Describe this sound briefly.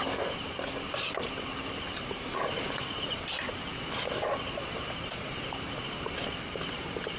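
Crickets and other night insects chirring steadily in high pitch, with spoons now and then clinking and scraping against metal bowls as people eat.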